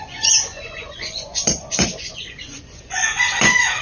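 A hammer knocking on bamboo slats and scrap wood, a few sharp blows in pairs, while a rooster crows near the end.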